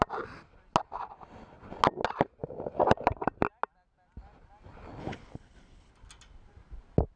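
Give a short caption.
Sharp metallic clicks and knocks of carabiners and harness hardware being handled and clipped right next to the microphone, with rustling of straps and rope.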